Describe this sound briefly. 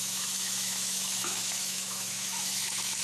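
Chopped leafy greens and celery frying in oil in a nonstick pan with a faint, steady sizzle as they wilt, while a metal turner stirs them, clicking and scraping against the pan now and then.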